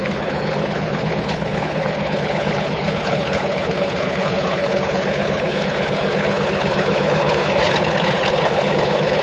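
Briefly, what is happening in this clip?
Off-road vehicle engines running at a low crawl over rock, with a steady low firing rhythm.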